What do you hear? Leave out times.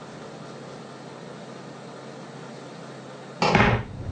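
Kitchen clatter over a steady low hum.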